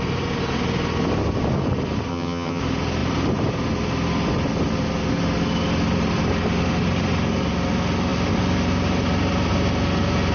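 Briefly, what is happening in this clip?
Auto rickshaw's small engine running steadily at cruising speed, heard from inside the open-sided cab, together with road and wind noise.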